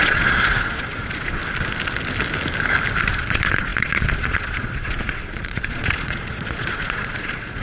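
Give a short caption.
Skis hissing and scraping over packed snow through a series of turns, the noise swelling and fading with each turn.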